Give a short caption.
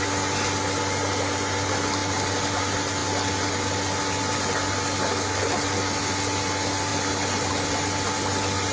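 Koi pond's water pump humming steadily, with a few held tones over an even wash of running water.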